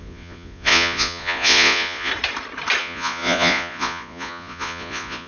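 A person breathing hard after heavy barbell lifting: loud, hissing gasps and exhales that start suddenly about a second in, followed by a few more heavy breaths.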